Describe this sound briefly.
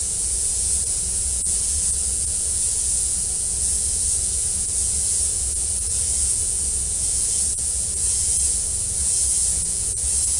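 Steady high hiss of compressed-air spray guns applying quartz glass coating to a car's paint, over a steady low rumble.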